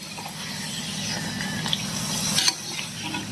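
Hot oil sizzling as a besan puri deep-fries in a kadhai, with a couple of light clicks from the steel slotted spoon.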